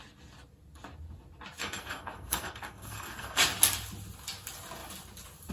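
Sheets of paper rustling and crackling as they are lifted and turned over by hand, loudest about three and a half seconds in.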